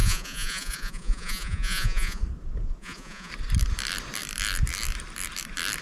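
Fishing reel being cranked in spurts, a rapid mechanical clicking from its gears, with a few low thumps.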